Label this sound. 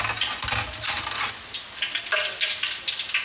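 frying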